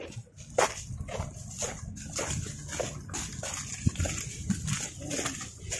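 Footsteps crunching on a dry dirt path strewn with dead leaves and twigs, several people walking, in an irregular run of short crunches. A steady high-pitched buzz runs behind them.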